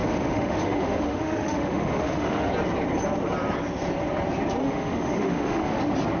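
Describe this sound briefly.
Diesel railcar running along the line, heard from inside the passenger cabin: a steady, loud noise of engine and wheels on the rails.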